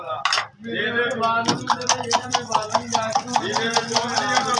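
Rapid, even clicking of a utensil beating eggs in a steel bowl, about five strokes a second, starting about two seconds in.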